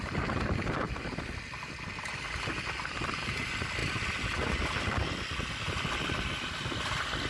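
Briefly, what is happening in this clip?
Wind buffeting the microphone on a moving motorbike, with the bike's engine running underneath and uneven gusts and jolts from the dirt road.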